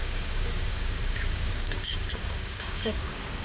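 Soft scratching and rustling of fingers rubbing a small kitten's fur and cheeks, over a low rumble of handling noise, with a few faint clicks about two seconds in.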